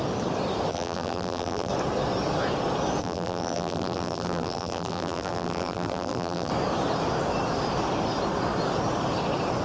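Small birds chirping over and over, over a steady low rushing background of outdoor noise.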